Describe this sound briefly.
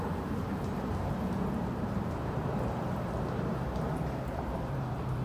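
WashTec Combiwash Silverlight rollover car wash: water spraying and dripping onto the car and floor, like heavy rain, over a low steady machine hum.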